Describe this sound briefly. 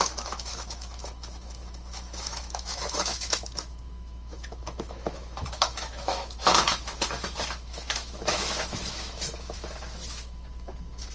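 Trading card box and foil packs being torn open by hand, wrappers crinkling and ripping in repeated bursts, with cards shuffled between.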